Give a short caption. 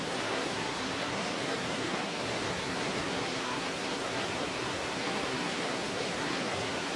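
Large multi-tiered cascade waterfall: water rushing steadily down many rock ledges in an even, unbroken roar.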